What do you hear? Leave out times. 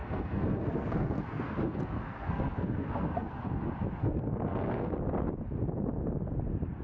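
Wind blowing across the microphone outdoors, an uneven noisy rush that swells and drops.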